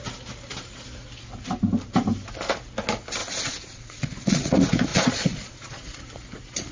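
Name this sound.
cat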